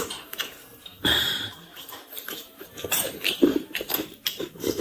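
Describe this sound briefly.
A person biting into a steamed bun and chewing, with wet mouth noises, breaths and small clicks.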